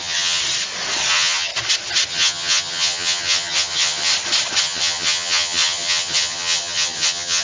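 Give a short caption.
Vacuum cleaner running, sucking through a crevice tool.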